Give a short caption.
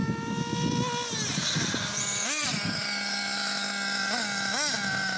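Small two-stroke engine of a combustion-powered radio-controlled car accelerating.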